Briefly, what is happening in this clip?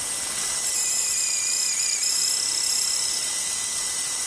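Vertical bandsaw cutting a thick aluminium plate: a steady high-pitched hiss and whine from the blade, with a few short breaks.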